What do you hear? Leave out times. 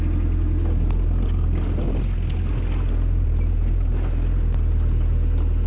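Small fishing boat's engine running steadily at idle.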